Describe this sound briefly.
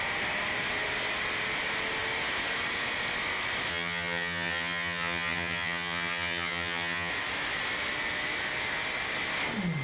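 Turbocharged Audi TT RS 2.5-litre inline five-cylinder running on an engine dyno.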